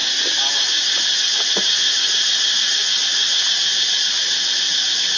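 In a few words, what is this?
insects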